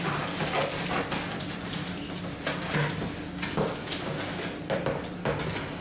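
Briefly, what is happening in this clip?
Cardboard box being opened: scissors cutting through packing tape and cardboard, with the flaps scraping and rustling under the hands. A run of irregular scratchy strokes.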